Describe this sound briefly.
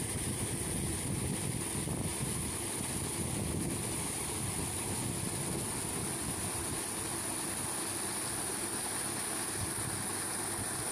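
Linn 1.1 kW paddlewheel pond aerator running: its paddles churn and throw water in a steady, loud rushing splash, with a faint steady hum underneath.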